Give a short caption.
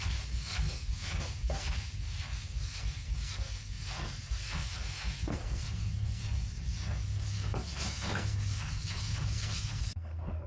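Hand block sanding of high-build primer on a car trunk lid with 400-grit paper on a sanding block: a rhythmic hiss of quick back-and-forth strokes, cutting through the guide coat to level the primer.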